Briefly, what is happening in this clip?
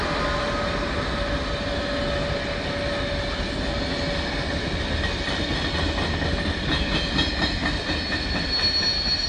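VR Sr1 electric locomotive hauling a freight train past.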